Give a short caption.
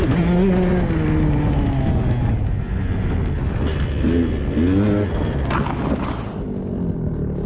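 Husqvarna 125 cc dirt bike engine revving as it is ridden.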